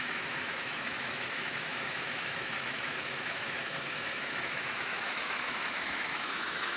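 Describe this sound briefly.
Small waterfall, several thin streams of water falling over a low rock ledge into a pool: a steady rush of falling and splashing water.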